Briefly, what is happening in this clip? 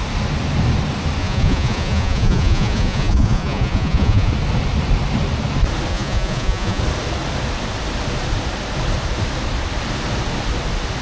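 Seljalandsfoss waterfall heard from close behind the falling curtain of water: a steady, loud rush of water pounding into the plunge pool, heavy in the low end.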